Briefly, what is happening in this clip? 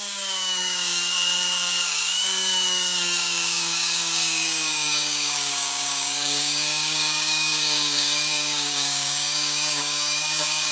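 A metal buckle plate is pressed against a spinning wire brush wheel on a bench grinder: a scratchy rush over the steady hum of the motor.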